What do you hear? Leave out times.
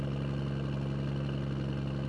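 A motor vehicle engine running at low revs.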